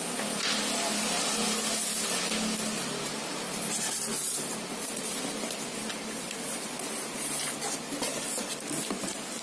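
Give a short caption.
Cardboard carton being opened by hand: irregular scraping, tearing and rustling of cardboard and plastic wrapping, over a steady low hum.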